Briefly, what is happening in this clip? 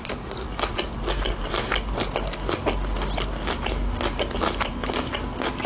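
Close-up chewing of a mouthful of shredded red cabbage salad.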